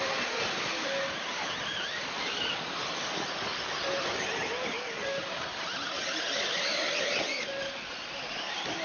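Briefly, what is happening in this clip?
1/8-scale electric RC buggies racing on a dirt track: a steady dense rush of motors and tyres, with thin whines that rise and fall now and then. Voices murmur in the background.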